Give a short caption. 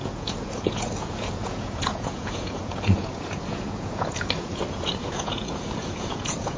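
Close-miked chewing of raw croaker sashimi: soft, wet mouth clicks and smacks scattered unevenly.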